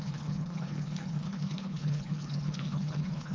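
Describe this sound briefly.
Chicken deep-frying in a commercial stainless-steel fryer: hot oil bubbling and sizzling steadily with fine crackles, over a steady low hum.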